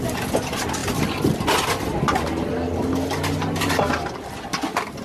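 Metal ladle clinking and scraping against a stainless steel mixing bowl as spicy crab salad is scooped out, with several sharp clinks. A bird coos low in the background about halfway through.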